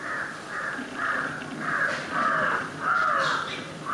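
A bird calling over and over, short calls about twice a second.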